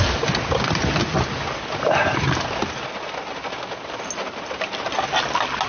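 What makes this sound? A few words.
object handling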